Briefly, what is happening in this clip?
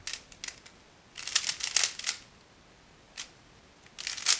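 Plastic 3x3 Rubik's cube being turned quickly by hand, its layers clacking in rapid flurries.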